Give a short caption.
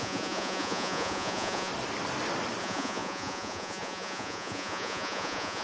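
Heavy surf of a cyclone-driven sea breaking on the shore, a steady rushing noise.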